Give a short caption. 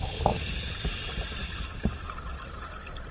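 Scuba breathing heard underwater.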